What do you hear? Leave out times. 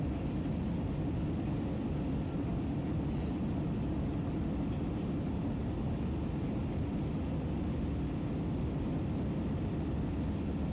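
Jet airliner cabin noise in flight: a loud, steady low roar of the engines and rushing air, heard from a seat beside the wing.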